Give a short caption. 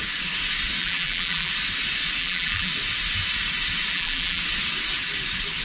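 Compressed-air vacuum brake bleeder hissing steadily as air rushes through its venturi, starting abruptly and never changing: it is drawing old fluid out through the left-hand rear brake's bleed nipple.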